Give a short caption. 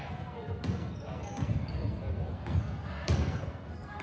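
Basketball bouncing and dribbling on a hardwood gym floor during a youth game, over spectators' and players' voices echoing in the gym.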